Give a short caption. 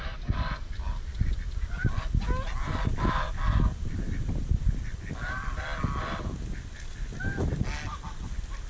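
A flock of domestic geese honking over and over as they crowd round to be fed.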